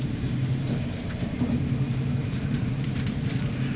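Interior running noise of an ICE 1 high-speed train: a steady low rumble with a constant low hum, and a few faint ticks now and then.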